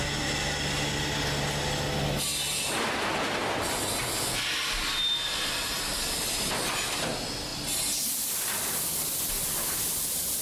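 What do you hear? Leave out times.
MX700-1200 vacuum forming machine running.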